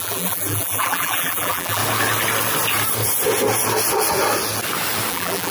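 Pressure-washer wand spraying a jet of water onto a car's wheel and wheel arch: a steady hiss and splash of water that grows louder about a second in.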